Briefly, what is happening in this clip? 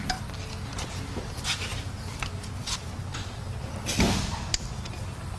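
Scattered metal clicks and ticks of an Allen key turning the bolts of a coolant-hose hold-down bracket on a Cummins 5.9L engine head, over a steady low hum.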